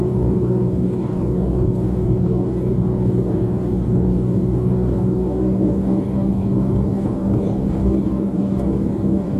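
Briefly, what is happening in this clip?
Car engine running steadily and tyre noise, heard from inside the cabin while driving.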